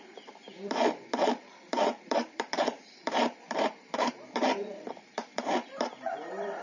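Small hand file rasping back and forth across a metal car key blank as a new key is cut by hand, in short strokes about two to three a second.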